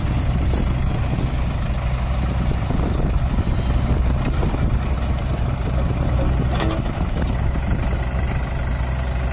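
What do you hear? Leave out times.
Diesel engines running steadily: a Mahindra 585 DI tractor's four-cylinder diesel idling close by while a JCB backhoe loader works, with occasional knocks as soil is dumped into the trolley.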